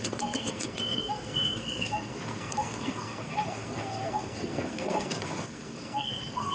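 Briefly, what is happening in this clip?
Birds singing outdoors.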